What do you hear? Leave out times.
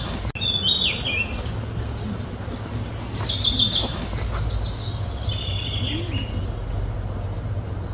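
Wild birds calling repeatedly in short, pitch-sliding chirps and trills over a low steady hum.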